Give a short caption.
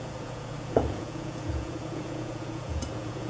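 Silicone whisk stirring sifted flour and cocoa into whipped egg batter in a glass bowl by hand.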